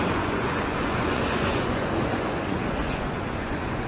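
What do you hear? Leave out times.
Ocean surf washing over the rocks below, a steady rush of whitewater.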